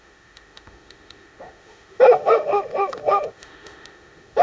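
Dog barking loudly in quick runs: about five barks a little after two seconds in, then another run starting near the end.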